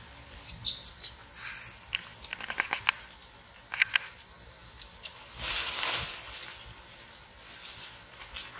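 Insects in the forest canopy buzzing in a steady high drone, with scattered sharp clicks and crackles of twigs and leaves as macaques move through the branches, and a brief rustle of foliage about five and a half seconds in.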